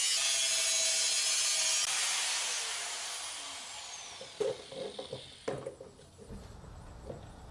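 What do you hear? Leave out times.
Angle grinder with a cutoff disc cutting into the steel shell of a 20-pound propane tank, a loud, steady, hissing grind while cutting the tongue slots of a tank drum.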